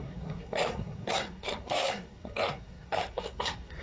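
Metal palette knife scraping crackle paste across a canvas in short, gentle strokes, about one every half second to second, coming quicker near the end.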